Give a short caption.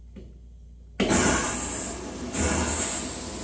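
Washing machine controls clicking and knocking a dozen or so times.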